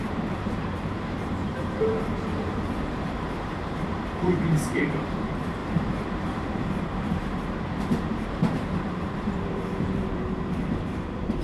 Poznan, Piatkowo, train ride from Plaza to Szymanowskiego